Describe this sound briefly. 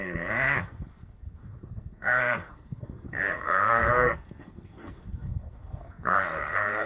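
An oryx bellowing in distress as it is attacked by African wild dogs.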